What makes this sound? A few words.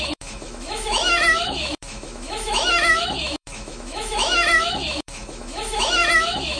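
child's voice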